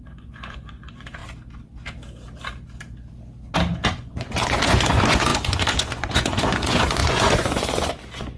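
A few faint handling clicks, then a clear plastic zip-top bag crinkling and rustling as a model train passenger car is slid into it. The crinkling starts about three and a half seconds in and stops shortly before the end.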